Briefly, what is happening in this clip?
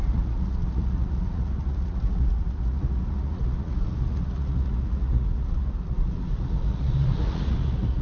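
Cabin noise inside a 2024 Opel Corsa driving on a wet road: a steady low road and tyre rumble.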